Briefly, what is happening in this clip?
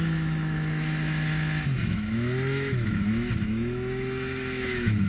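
Snowmobile engine revving up and easing off as it pushes through deep powder snow.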